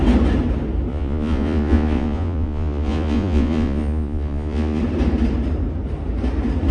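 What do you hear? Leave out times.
A train running on rails.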